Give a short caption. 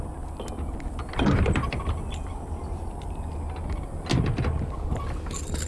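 Steady low rumble of wind on the microphone, with scattered clicks and knocks of fishing gear being handled on a wooden dock.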